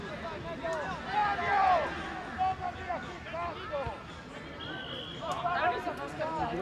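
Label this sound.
voices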